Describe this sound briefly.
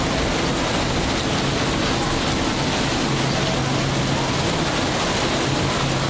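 Heavy thunderstorm rain pouring down and splashing on wet pavement, a steady hiss, with a low hum underneath that fades and comes back.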